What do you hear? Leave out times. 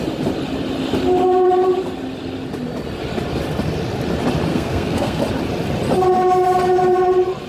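Kalka–Shimla narrow-gauge toy train running, with steady rail and carriage noise.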